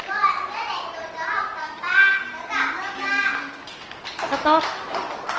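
Young children's voices speaking aloud in Vietnamese, with a woman's single short word near the end and a few sharp taps around the same time.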